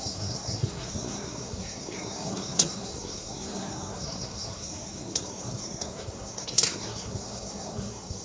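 Insects buzzing in a steady high-pitched drone, with a few sharp clicks scattered through.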